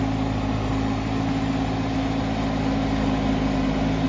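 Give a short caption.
JCB backhoe loader's diesel engine running steadily under load as the front bucket pushes loose soil.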